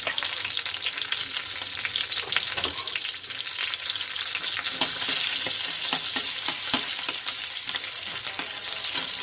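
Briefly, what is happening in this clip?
Chopped onion, green chillies and bay leaves sizzling in hot mustard oil in a karahi.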